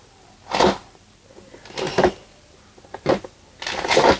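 A few short, soft rustles of hair being handled as it is plaited, four in all, the last two close together near the end.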